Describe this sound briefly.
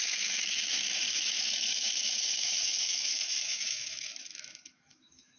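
Dry raw rice poured into a plastic bowl.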